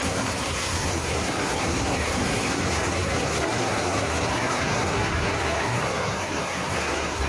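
Multi-storey apartment building collapsing in the earthquake: a loud, continuous rushing rumble of falling concrete and debris that sets in abruptly and holds for several seconds.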